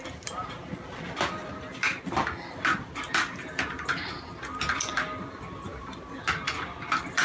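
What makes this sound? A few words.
handling noise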